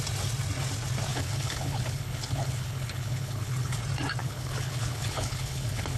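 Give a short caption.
Mutton pieces frying in hot oil in a pan, a steady sizzle over a low hum. Occasional sharp clicks and scrapes come from a plastic slotted spatula knocking against the pan as the meat is stirred.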